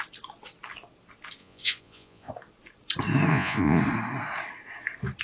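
Close-miked chewing of hamburger steak, with a stream of small wet mouth clicks. About two and a half seconds in comes a louder breathy sound with a low hum, lasting about a second and a half.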